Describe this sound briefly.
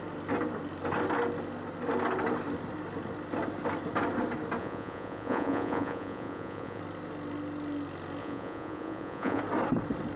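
CASE backhoe loader's diesel engine running with a steady drone.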